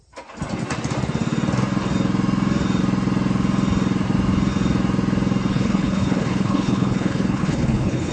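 Engine of a Norwood HD36 portable band sawmill, coming on suddenly about half a second in, running steadily, then dying away over the last couple of seconds.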